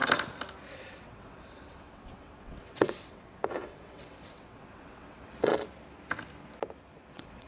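Handling noise from a phone being held and tapped: a string of short clicks and knocks at irregular spacing over a faint room hiss.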